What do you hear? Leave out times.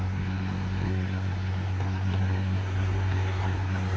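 Heavy earthmoving machine's diesel engine running steadily with a low drone, dipping briefly a few times.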